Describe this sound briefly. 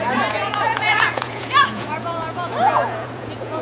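Women's voices shouting and calling across a soccer field.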